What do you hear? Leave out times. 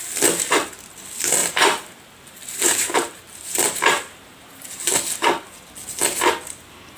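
Kitchen knife slicing spring onions finely on a cutting board.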